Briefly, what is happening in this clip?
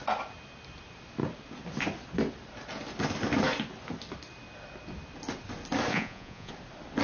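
Cardboard boxes being handled: scattered rustles, scrapes and taps as a printed gift box is lifted out of its cardboard shipping carton.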